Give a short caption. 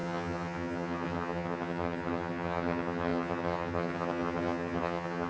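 Steady rushing noise, even throughout, with no distinct knocks, calls or pitch.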